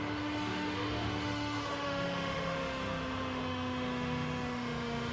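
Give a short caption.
A pulling truck's engine at full throttle, dragging a weight-transfer sled.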